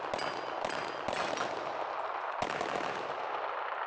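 Two competitors' handguns firing a rapid string of shots at steel plates, about four loud shots in the first three seconds and a few quieter ones after. Thin high rings follow the early shots, the steel targets ringing as they are hit and fall.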